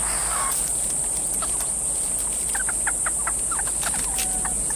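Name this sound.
meerkat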